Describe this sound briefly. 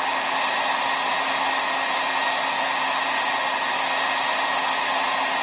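Handheld hair dryer running on hot, a steady rush of air with a constant high whine, blowing on a 3D printer's extruder to soften hardened PLA plastic clogging the hot end.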